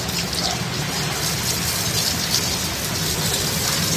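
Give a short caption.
Water splashing steadily over a monitor lizard and a snake as they are bathed, an even hiss with a steady low hum underneath.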